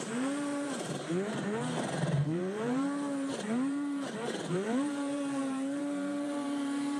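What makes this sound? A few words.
snowmobile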